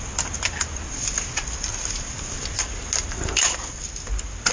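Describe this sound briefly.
Metal tools and sockets being handled on a workshop floor: scattered clinks and knocks.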